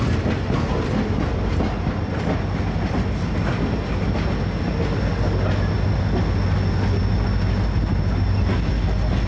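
Loaded gondola cars rolling slowly past, with steady rail noise and wheel clicks over the rail joints. From about five seconds in, the EMD SD40-2's 16-cylinder two-stroke diesel grows louder as the locomotive, shoving the train from the rear, draws near, and a thin high whine sets in.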